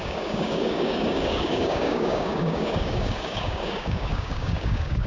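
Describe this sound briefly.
Wind buffeting the microphone over waves washing and splashing against the boulders of a rock breakwater, the surf swelling and falling away.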